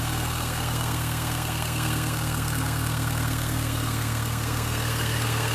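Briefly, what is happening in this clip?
A 2004 Mini Cooper S (R53) supercharged 1.6-litre four-cylinder idling steadily, with a loud noise from under the intercooler that the owner guesses comes from a line that came off the fuel pressure regulator.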